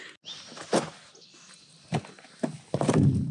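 A handful of irregular thuds and knocks with rustling, the loudest cluster near the end; no saw is running.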